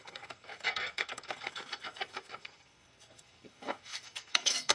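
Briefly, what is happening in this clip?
Handling sounds at a wood lathe: scattered knocks and light clinks as a plywood steady-rest part and its metal hardware are handled and set on the lathe bed.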